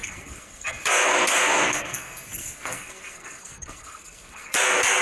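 Pistol shots in two quick pairs: two shots about a second in, then two more near the end, each pair fired under half a second apart. Each shot rings on with a metallic echo.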